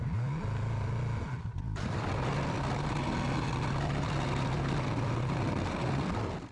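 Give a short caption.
Polaris Sportsman ATV engine running under load while plowing snow, its pitch rising and falling as the throttle changes.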